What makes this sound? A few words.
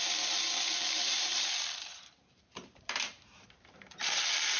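electric ratchet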